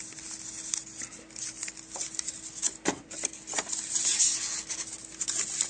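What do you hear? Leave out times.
Scattered clicks and knocks of hands handling a paper roll and the plastic cover of a Bixolon SRP-275II receipt printer during a paper change, over a steady low hum.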